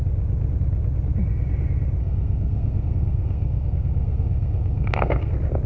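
Steady low rumble inside a car with its engine running, heard from the cabin. A brief clatter of a few sharp clicks about five seconds in.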